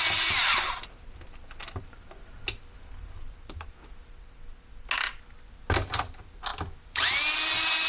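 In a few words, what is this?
electric screwdriver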